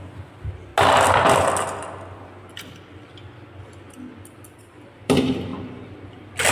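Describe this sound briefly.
Wooden track pieces and marbles being handled.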